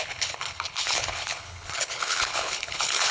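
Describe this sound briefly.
A yellow mailing envelope being crinkled and torn open by hand.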